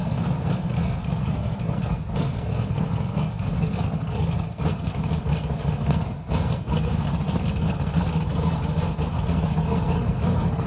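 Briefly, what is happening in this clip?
The Nova race car's engine running loud and steady, a dense rumble that cuts in abruptly and holds for the whole stretch.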